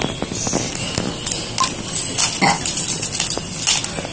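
Quilling paper strips and small craft tools being handled: a string of light clicks and rustles, with a brief voice-like sound about two and a half seconds in.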